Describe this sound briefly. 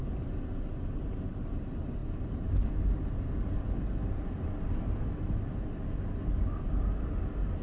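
A car driving along a paved road, with a steady low rumble of road and engine noise.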